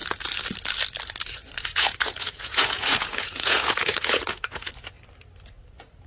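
A trading-card pack wrapper being torn open and handled: many quick crackles for about five seconds, then it stops.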